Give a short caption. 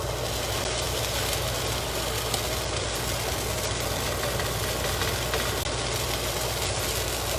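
Pancakes frying in a frying pan greased with cooking spray.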